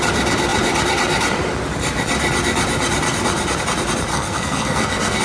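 Pencil shading on drawing paper, a quiet steady scratchy rubbing as graphite is laid on to darken a shadow.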